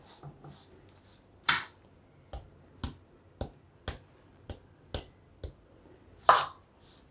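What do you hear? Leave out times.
Steel spoon stirring a coarse, oily spice mix in a stainless steel bowl.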